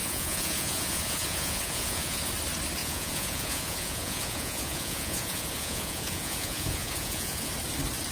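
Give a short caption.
Small hailstones falling onto the lawn, garden beds and paving.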